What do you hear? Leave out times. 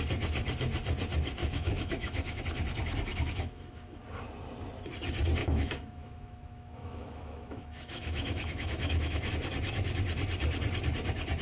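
Hand-drill fire by friction: a mule's tail weed (horseweed) spindle twirled back and forth between the palms, its tip grinding in a cedar hearth board with a fast, even rubbing.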